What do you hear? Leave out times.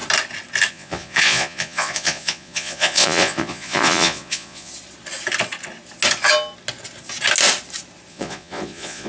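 Metal and plastic parts of a flat-screen computer monitor clinking and knocking as it is taken apart by hand.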